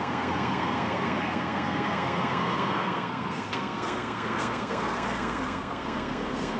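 Diesel engine of a Mercedes-Benz heavy tow truck running steadily as the truck drives slowly past, with a few short, sharp high sounds about halfway through.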